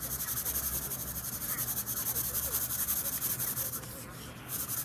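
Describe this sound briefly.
Colored pencil shading on paper: quick back-and-forth scratching strokes.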